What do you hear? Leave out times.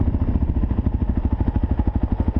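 Suzuki DR-Z400 dual-sport motorcycle's single-cylinder four-stroke engine running while ridden along a dirt trail, picked up by a helmet-mounted camera.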